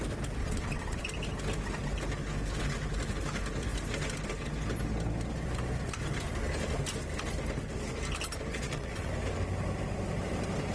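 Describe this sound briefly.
Humvee's diesel engine and drivetrain running while driving, heard from inside the cab: a steady low drone with frequent light rattles and clicks.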